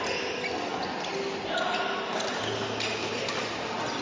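Badminton rally in a large, echoing sports hall: rackets hitting the shuttlecock, several sharp hits in the second half, with shoes squeaking on the court floor and players' voices around the hall.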